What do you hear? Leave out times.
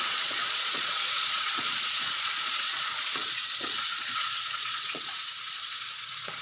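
Mustard seeds, fennel, cumin, fenugreek and dried red chillies sizzling steadily in hot oil in a non-stick wok, with a wooden spoon stirring and scraping them in short clicks.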